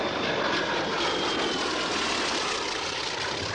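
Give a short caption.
Aircraft engine droning steadily, with a faint whine that falls slowly in pitch.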